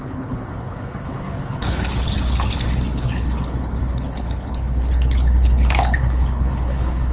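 Water poured in a thin stream into a clay pot of chicken pieces, splashing and trickling as it fills. It starts about two seconds in and is quiet.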